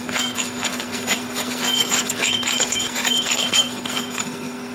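Loose metal parts of a brake caliper piston rewind tool kit clinking and rattling against each other as they are handled, many clinks ringing briefly. The clinks come thickest and loudest about two to four seconds in.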